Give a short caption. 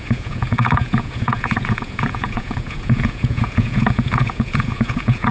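Running footsteps crunching on a rocky dirt trail, picked up close by a body-worn camera as a string of quick, irregular crunches and scuffs.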